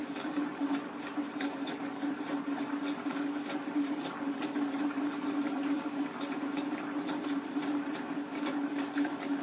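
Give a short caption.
Brook water flowing past an underwater camera, heard as a steady rushing hiss with a constant low hum and many small ticks.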